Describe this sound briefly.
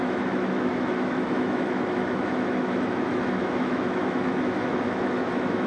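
Steady drone of a ship's diesel engine, with a constant low hum over an even rush of noise.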